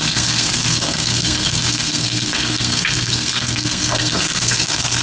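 Butter melting and foaming in hot oil in a frying pan, with a steady crackling sizzle. A single sharp click near the end.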